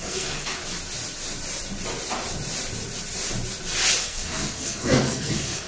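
Cloth wiping chalk off a blackboard, scrubbing in repeated back-and-forth strokes that stop near the end.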